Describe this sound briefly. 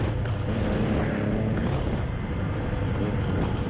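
Dirt bike engine running under a rider with heavy wind rush on the microphone.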